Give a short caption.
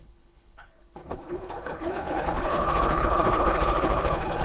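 Electric domestic sewing machine stitching a seam.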